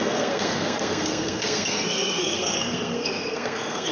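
Table tennis balls clicking off bats and tables in rallies, with several games going at once: irregular sharp clicks and short high pings over a low murmur of voices.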